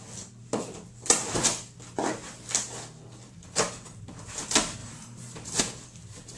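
Keys dragged along the packing tape of a cardboard box to slit it open: a run of short, sharp scraping and tearing strokes, roughly one a second.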